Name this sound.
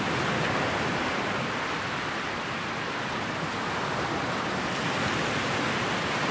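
boat water noise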